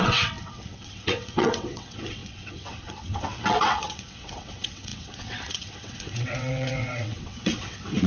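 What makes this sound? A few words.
livestock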